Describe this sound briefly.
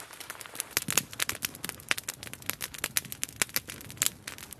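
Wood campfire crackling and popping steadily under a metal pot.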